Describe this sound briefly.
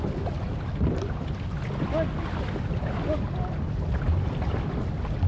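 Wind buffeting the microphone over a steady rush of water along an outrigger canoe's hull.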